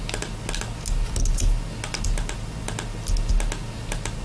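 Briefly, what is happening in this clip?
Computer keyboard keystrokes and mouse clicks at an irregular pace, the shortcut and click work of 3D modelling software, over a low steady electrical hum.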